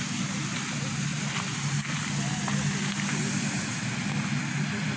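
A steady, low engine drone with no clear change in pitch or level.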